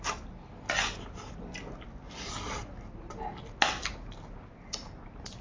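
A person eating at close range: chewing and slurping in a mouthful of leafy fenugreek greens and rice, in soft wet mouth sounds, with a sharp click of a metal spoon on the plate about three and a half seconds in.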